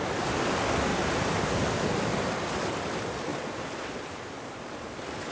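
Sea surf washing against rocks: a steady rushing hiss of water that eases a little over the last couple of seconds.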